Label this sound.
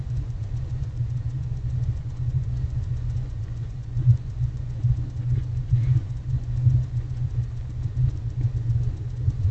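barn owl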